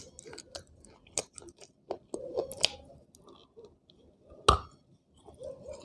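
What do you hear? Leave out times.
A person chewing and crunching pieces of dry white clay close to the microphone: irregular crisp crunches with softer grinding chews between them, with a few louder crunches.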